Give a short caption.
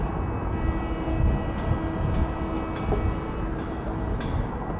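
Wind buffeting an action camera's microphone high on a steel tower crane, with knocks and clanks of hands and boots on the mast's steel ladder and rails.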